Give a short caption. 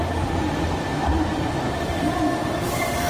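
Electric train standing at a station platform, its equipment giving off a steady hum and whine of several held tones over a low rumble.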